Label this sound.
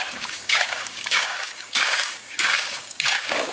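digging gravel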